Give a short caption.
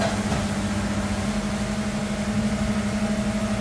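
Steady low mechanical hum, like a motor or fan running.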